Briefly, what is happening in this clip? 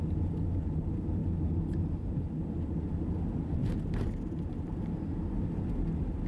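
Car interior road noise while driving: a steady low rumble of engine and tyres, with a few brief rattling clicks scattered through.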